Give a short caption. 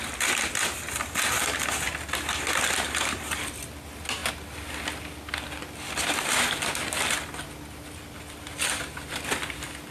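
Crumpled kraft and green packing paper rustling and crinkling inside a cardboard box as a cat paws and scrapes at it in a burying motion.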